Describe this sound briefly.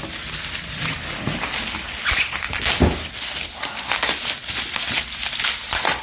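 Packing paper and bubble wrap crumpling and crinkling in the hands as a wrapped item is unwrapped, with many irregular crackles.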